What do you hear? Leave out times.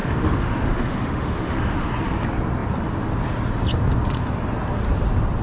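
Wind buffeting the microphone over choppy water lapping at a kayak, with a few sharp splashes.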